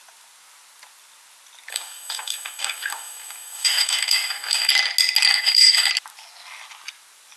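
Ice cubes crackling and clinking in a glass of freshly poured milk: scattered small ticks, then a dense run of cracks and clicks with a faint glassy ring for a couple of seconds from about halfway.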